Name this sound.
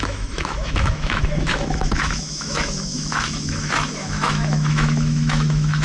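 footsteps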